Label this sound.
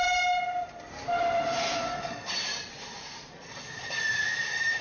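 train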